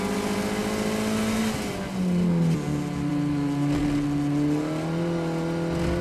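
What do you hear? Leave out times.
Formula Ford single-seater's four-cylinder engine at race pace, heard from the car itself. The revs climb under full throttle and drop at each gear change.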